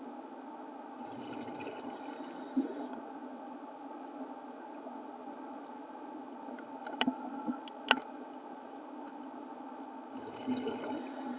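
Scuba regulator exhaust: a diver breathes out twice, about nine seconds apart, each time a short rush of bubbling over a steady low underwater hum. A few sharp clicks come in between.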